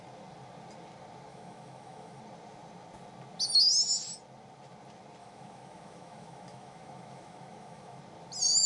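Baby barred owl calling while being hand-fed: two high, wavering, squeaky calls, each under a second long and about five seconds apart.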